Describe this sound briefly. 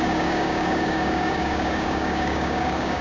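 Go-kart engine running under way, heard from the driver's seat.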